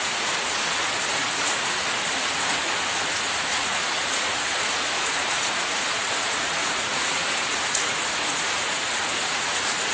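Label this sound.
background noise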